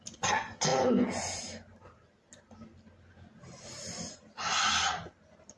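A woman coughing: a short cough, then a louder, longer voiced cough about a second in, brought on by the chili heat of the spicy ramen she is eating. A shorter breathy burst follows near the end.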